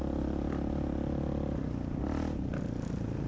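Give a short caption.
Sport quad ATV engine running under way, heard close from the rider's seat.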